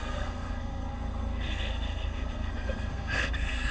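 Car engine idling: a steady low rumble, with a faint higher sound laid over it about halfway through.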